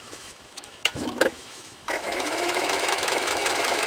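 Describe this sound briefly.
Toyota 9060 electric sewing machine stitching through denim.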